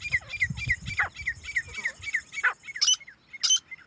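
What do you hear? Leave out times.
Grey francolin, the female's call.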